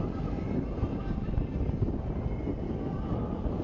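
Wind buffeting the microphone: a loud, uneven low rumble that covers the scene.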